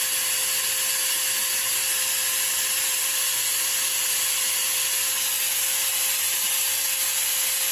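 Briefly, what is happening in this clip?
Electric drill running steadily at constant speed with a steady whine, spinning a small blank while a hand file rubs against it to shape it.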